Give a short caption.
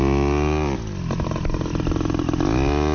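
ATV engines running on a rough dirt trail. The engine note rises and falls in about six revs as the throttle is opened and eased off.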